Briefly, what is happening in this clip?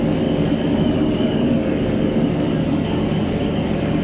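Fendt 924 Vario tractor's six-cylinder turbodiesel running steadily under load, heard from inside the cab, while the tractor pulls a Vogel & Noot Terra Dig XS subsoiler. A deep, even drone carries through with a thin, steady high whine above it.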